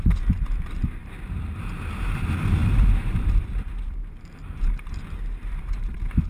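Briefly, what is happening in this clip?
Downhill mountain bike, a 2011 Specialized Big Hit, running fast over a rocky gravel track: a steady rush of tyre noise and wind on the helmet camera, broken by frequent irregular knocks and rattles as the wheels and suspension hit rocks.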